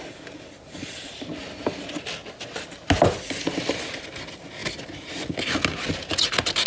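Paper pages of a hardcover picture book rustling as they are turned by hand, with one sharp tap a little over two and a half seconds in.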